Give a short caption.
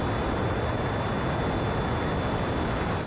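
A modified supercharged Dodge Challenger Hellcat and a McLaren 720S racing flat out from a roll.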